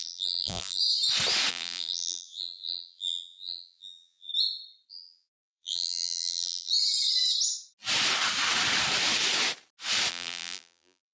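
Small birds chirping in quick runs of short rising and falling notes, with a denser burst of chatter about six seconds in. There are a few short knocks near the start and several hiss-like bursts of noise, each about a second long.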